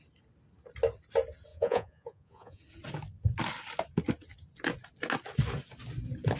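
Irregular rustling, crinkling and light knocks from handling packaging: plastic bags and small cardboard boxes being unwrapped from guitar effects pedals.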